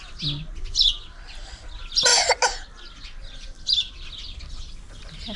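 Birds chirping in short, high, repeated calls, with one louder harsh double squawk about two seconds in.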